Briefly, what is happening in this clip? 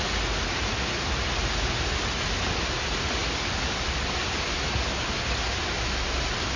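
Steady rain falling on the leaves of a shrub: an even, unbroken hiss with no single drops standing out.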